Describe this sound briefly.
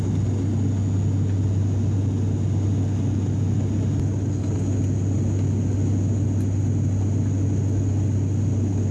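Turboprop airliner's engines and six-bladed propellers droning steadily at climb power just after takeoff, heard inside the cabin as a loud, even, low hum.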